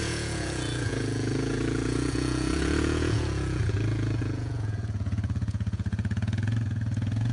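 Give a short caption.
Motorcycle engine running close by at low revs as the bike is ridden slowly over rough, muddy ground.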